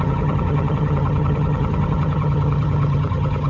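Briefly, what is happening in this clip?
A machine running steadily with a low, even hum made of several pitched tones.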